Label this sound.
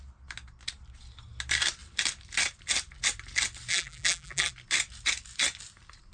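pepper grinder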